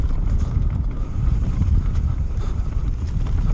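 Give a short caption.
Mountain bike descending a dirt singletrack at speed: continuous rattling and clattering of the chain and frame over roots and bumps, with tyres crunching through dirt and leaves over a steady low rumble.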